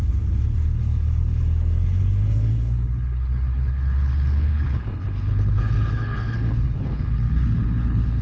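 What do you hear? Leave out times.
Motorcycle engine running steadily under way.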